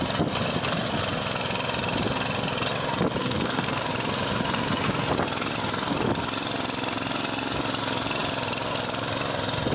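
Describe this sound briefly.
The 7 hp petrol engine of a Saamy power weeder, a walk-behind rotary tiller, running under load as it tills dry soil.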